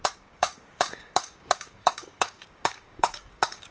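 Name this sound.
knocking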